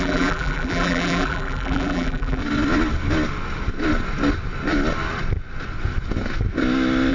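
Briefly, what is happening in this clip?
2015 KTM 250 SX two-stroke dirt bike engine heard from onboard, revving up and falling off again and again while riding.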